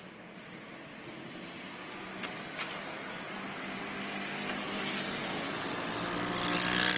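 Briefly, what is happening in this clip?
A heavy motor vehicle's engine passing.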